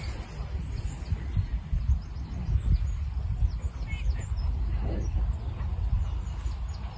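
Wind buffeting the microphone in a low, uneven rumble, with small birds chirping on and off.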